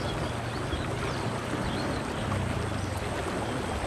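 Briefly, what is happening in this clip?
Steady splashing and trickling water as a catch of small fish thrashes in the sagging pocket of a lifted square lift net, with scattered small splashes throughout.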